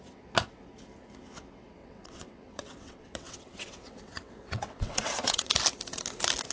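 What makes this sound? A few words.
card pack wrapper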